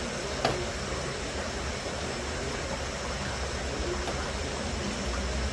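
Steady hiss of background noise while a slingshot is held drawn and aimed, with one faint click about half a second in. Right at the end, the slingshot is released with a sharp snap.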